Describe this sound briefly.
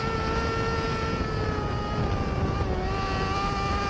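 Mini sprint race car engine at racing speed, heard up close on board over a steady rushing noise.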